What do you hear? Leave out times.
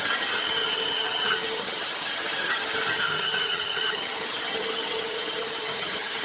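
Corded Ryobi circular saw running steadily under load, its blade cutting across a wooden board to clear out finger-joint notches, with a steady motor whine over the cutting noise.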